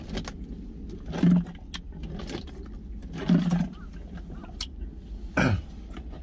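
A person drinking water from a plastic bottle: two loud gulps about two seconds apart, then a shorter sound near the end.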